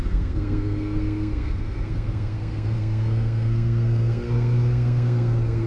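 2004 Suzuki GSX-R600's inline-four engine running while the bike is ridden, with wind noise over the helmet microphone. The engine note holds steady, breaks briefly about four seconds in, then climbs slowly.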